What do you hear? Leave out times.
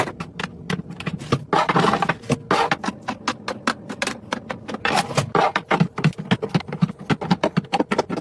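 Dry cereal pouring and rattling into a clear plastic container. After a short lull, a run of sharp clicks, taps and scrapes follows as a glass spice jar with a metal lid and plastic-capped bottles are handled and set down in plastic organiser bins.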